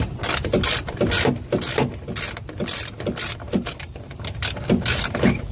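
Hand socket ratchet clicking as it turns a bolt, quick at first and thinning out after about two seconds, with two sharper metal clanks about a second and a half and two seconds in.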